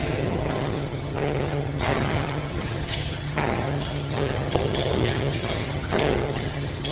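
Ambience of a stone-vaulted crypt: scattered footsteps and small knocks on the stone floor, faint murmured voices, and a steady low hum underneath.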